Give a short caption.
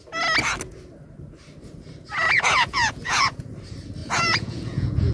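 Nestlings begging in the nest.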